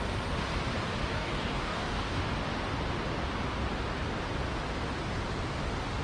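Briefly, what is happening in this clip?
Steady rushing of a waterfall pouring over rock ledges, an even, unbroken wash of water noise.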